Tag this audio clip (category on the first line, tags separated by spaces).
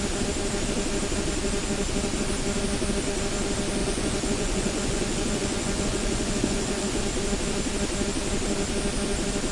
Soundscapes > Nature
phenological-recording data-to-sound natural-soundscape nature modified-soundscape weather-data soundscape artistic-intervention sound-installation alice-holt-forest Dendrophone raspberry-pi field-recording